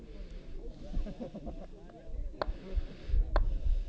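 Low, overlapping chatter of spectators' voices, with three sharp clicks and a low rumble that grows near the end.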